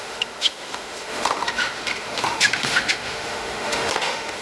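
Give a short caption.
Tennis ball struck by rackets in a rally on a hard court.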